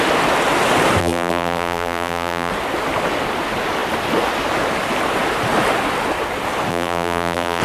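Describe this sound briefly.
Baltic Sea surf breaking and washing up a sandy beach.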